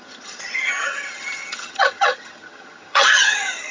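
Meow-like calls: a drawn-out wavering one, then two short sharp falling ones in quick succession about two seconds in, then a louder falling one near the end.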